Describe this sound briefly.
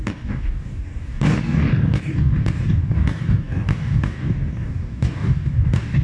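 Daytime aerial fireworks bursting in a continuous barrage.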